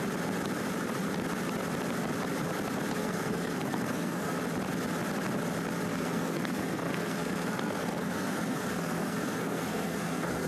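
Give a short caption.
Cessna 150's four-cylinder Continental O-200 engine and propeller running steadily in flight, heard inside the small cabin as an even drone with rushing air noise.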